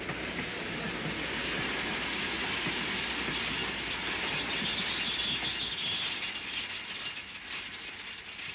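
Railway train slowing to a halt at a station: a hiss that swells and then fades, with scattered clicks and clanks of the carriage. The low running rumble stops about six seconds in as the train comes to rest.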